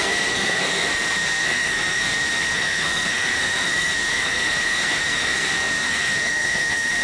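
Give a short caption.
F-16 Fighting Falcon jet engine idling on the ground: a loud, steady high-pitched whine over a hiss.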